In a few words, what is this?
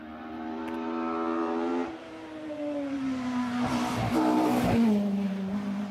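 race car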